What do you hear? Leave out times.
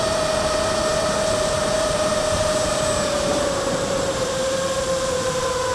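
Brushless motors and propellers of an MXP230 quadcopter whining steadily in flight, heard from on board.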